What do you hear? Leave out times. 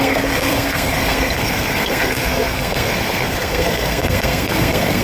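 Light clicks and taps of a spoon scooping pasta sauce into a titanium pot, over a steady soft hiss.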